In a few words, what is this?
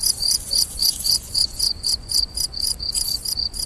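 cricket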